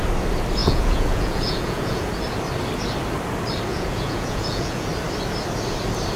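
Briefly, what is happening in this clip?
Outdoor ambience: many small birds chirping in quick, high twitters throughout, over a low, uneven rumble that swells and fades.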